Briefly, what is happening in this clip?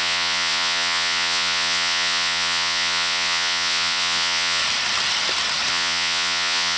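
Steady rolling hiss of a long string of HO scale covered hopper cars running along model track.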